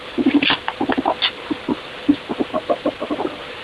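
Young ferret dooking: a run of soft, quick clucking chuckles, faint, starting about half a second in and going on for about three seconds.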